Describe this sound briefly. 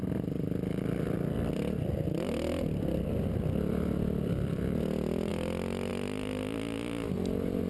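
Dirt bike engine at race pace, close to a helmet-mounted camera, revving up and falling back again and again as the rider works through the gears and turns. Stretches of rushing wind noise on the microphone come and go.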